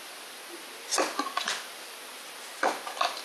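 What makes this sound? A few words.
trading cards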